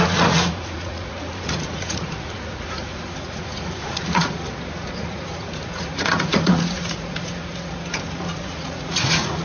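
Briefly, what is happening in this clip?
Scrap metal clanking and clattering as it is shifted by hand, with scattered sharp knocks.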